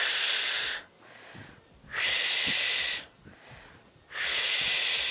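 A woman blowing out hard through pursed lips: three long, hissing exhalations about two seconds apart, each lasting about a second, with quieter in-breaths between. This is paced breathing during a squat exercise.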